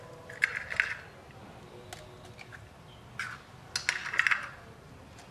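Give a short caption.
Eggs being cracked and their shells pulled apart by hand over a bowl: a series of short crackly snaps and clicks.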